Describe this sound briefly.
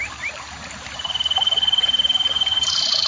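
Animal calls repeating over a trickling stream.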